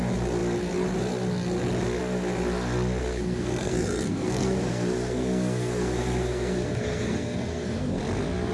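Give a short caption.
Can-Am Renegade XMR 1000R ATV's V-twin engine idling.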